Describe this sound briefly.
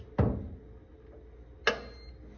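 Knocks and clunks from a steel rifle safe's door and lock.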